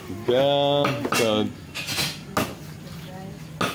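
Knives chopping and clinking on cutting boards and bowls: about five sharp, irregularly spaced knocks, with a voice heard briefly early on.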